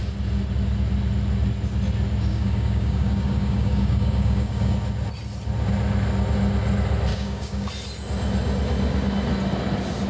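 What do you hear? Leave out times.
Norfolk Southern diesel freight locomotive approaching with a grain train.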